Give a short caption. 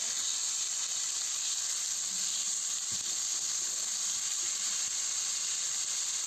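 Chicken pieces and potato frying in oil and spice paste in a steel wok, giving a steady sizzle that runs without a break.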